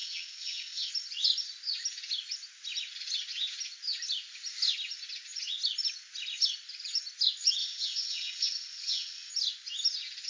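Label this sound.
birds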